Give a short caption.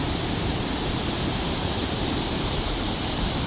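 Purwa Falls in heavy flood, a great volume of muddy water plunging over the cliff into the gorge with a loud, steady rush of noise.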